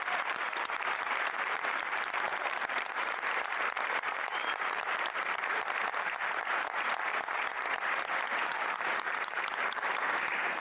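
Audience applauding, a dense, steady clapping that dies away about ten and a half seconds in.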